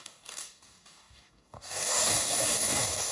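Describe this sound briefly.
Kitchen cooking sounds with liquid noise.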